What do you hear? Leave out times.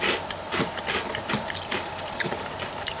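Crunchy Lay's potato chips being chewed.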